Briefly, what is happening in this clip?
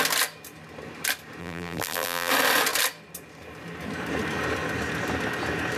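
Juki LK-1852 industrial bartacking machine sewing bartacks.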